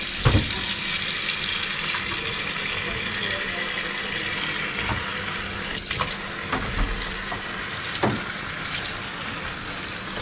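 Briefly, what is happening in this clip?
Kitchen tap water running into a plastic basin in a stainless steel sink, a steady rush, with several short knocks and clatters as things are handled in the sink.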